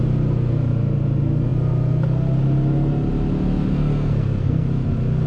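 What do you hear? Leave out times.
Kawasaki KRX 1000 side-by-side's parallel-twin engine running under way, its pitch rising and falling several times with the throttle.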